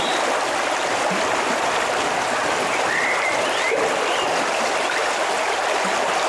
Klosterberg, Bad Berka, Deutschland - Beneath the Ilm Bridge #3
*Recording technique: ORTF.
*SOUND: Goose call, bird calls in separate channels, human activity, occasional vehicles.
The Ilm is a 128.7 kilometers (80.0 mi) long river in Thuringia, Germany. It is a left tributary of the Saale, into which it flows in Großheringen near Bad Kösen.
Towns along the Ilm are Ilmenau, Stadtilm, Kranichfeld, Bad Berka, Weimar, Apolda and Bad Sulza.
In the valley of Ilm river runs the federal motorway 87 from Ilmenau to Leipzig and two railways: the Thuringian Railway between Großheringen and Weimar and the Weimar–Kranichfeld railway. Part of the Nuremberg–Erfurt high-speed railway also runs through the upper part of the valley near Ilmenau.
*Recording and monitoring gear: Zoom F4 Field Recorder, RODE M5 MP, Beyerdynamic DT 770 PRO/ DT 1990 PRO.
Landkreis Weimarer Land, Thüringen, Deutschland, 12 May 2020, 15:49